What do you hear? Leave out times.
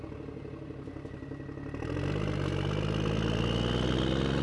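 A motor vehicle's engine running.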